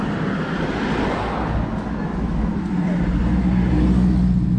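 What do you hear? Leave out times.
Street traffic: cars and heavier vehicles passing close by one after another, tyre and engine noise swelling and fading with each pass over a deep, steady engine rumble.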